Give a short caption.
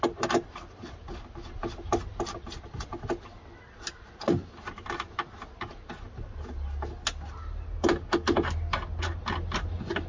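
Scattered clicks and knocks of hands and tools in a van's battery compartment: a plastic terminal cover being refitted and an insulated screwdriver working on the busbar terminals, with a couple of sharper knocks.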